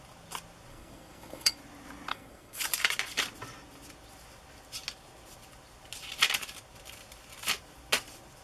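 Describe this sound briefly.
Sheets of painted vellum being handled and shuffled on a cutting mat: intermittent papery rustles and crinkles with light taps and clicks.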